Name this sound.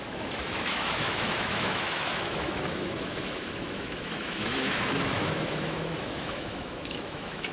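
waves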